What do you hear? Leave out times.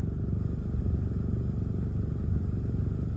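Steady low rumble of wind and heavy rain on a parked car, heard inside the cabin, with short irregular thumps throughout.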